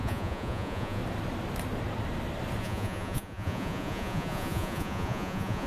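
Steady city street traffic noise, with faint light clicks about every second and a half. The noise dips out briefly a little past the middle.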